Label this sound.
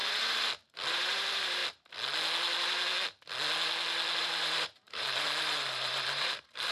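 power drill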